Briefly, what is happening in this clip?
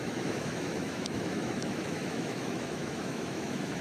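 Steady, even rushing noise with no separate sounds in it, unchanging throughout.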